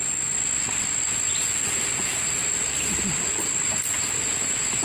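A steady, high-pitched insect drone, with faint scattered scuffs and taps of the calf's hooves and the man's feet on the dirt track.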